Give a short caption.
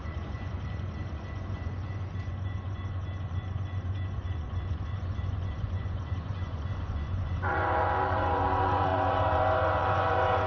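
BNSF freight locomotive's air horn sounding several notes at once in a long blast for the grade crossing.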